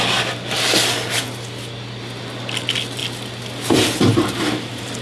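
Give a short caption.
Kitchen prep work: irregular knocks, thuds and clinks of tools and meat being handled on a work surface, over a steady low hum.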